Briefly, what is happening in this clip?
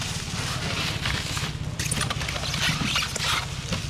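A steady low mechanical hum, like an engine running, under scattered short rustling and handling noises.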